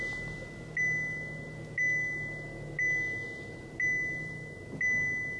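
A click, then a dashboard chime ringing six times, about once a second, each tone fading, over the faint low hum of the Buick Encore GX's engine starting and idling, heard inside the cabin.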